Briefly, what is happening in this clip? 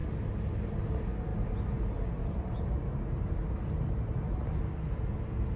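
An engine running steadily at idle, a low even rumble with a faint hum, with no sudden sounds.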